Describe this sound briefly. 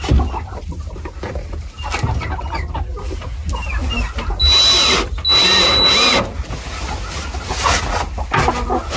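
Hens clucking in a chicken coop, with a power drill run in short bursts.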